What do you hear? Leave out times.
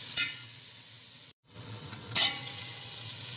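Chicken pieces sizzling in an aluminium pot as a wooden spatula stirs them, the hiss of frying steady under frequent short knocks and scrapes of the spatula against the pot.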